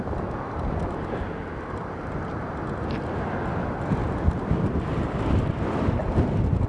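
Approaching EMD SD70ACu diesel locomotive, its 16-cylinder two-stroke engine and the train's rumble growing louder, with scattered low thumps in the second half.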